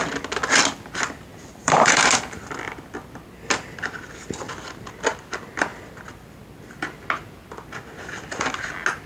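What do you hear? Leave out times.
Plastic toy playset pieces being handled and pressed together on a floor: scattered clicks, taps and scrapes.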